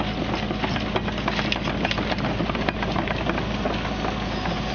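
Tracked excavator running, a steady engine hum under a rapid, irregular clatter of clicks and knocks from the machine.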